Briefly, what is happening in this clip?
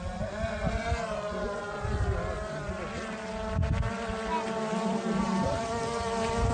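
Multirotor camera drone's propellers buzzing steadily, the pitch wavering up and down, with a few low thumps.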